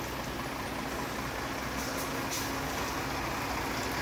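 Diesel engine of a loaded Freightliner semi-truck hauling sugarcane, running steadily as the truck pulls slowly forward and turns.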